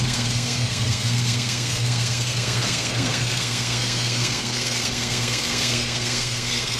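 An electric motor-driven mechanism starting abruptly and running steadily, with a low hum and a mechanical rattle.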